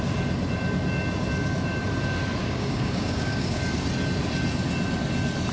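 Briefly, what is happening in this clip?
Diesel locomotives of a passing train running at a steady, even rumble.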